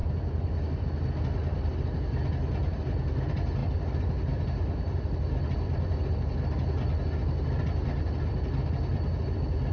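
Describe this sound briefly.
BNSF 7876 diesel-electric locomotive idling.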